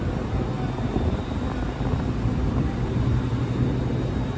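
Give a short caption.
CrossCountry Voyager diesel train's engines running, a steady low drone with a faint high whine.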